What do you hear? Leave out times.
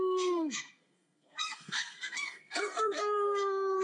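Litter of three-week-old Cane Corso puppies howling and yipping. There are two long held howls, each dropping in pitch as it trails off, with a quick run of short yips between them.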